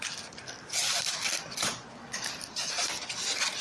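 Kitchen scissors snipping a fringe into a folded sola wood sheet: several short snips, the loudest a little under two seconds in.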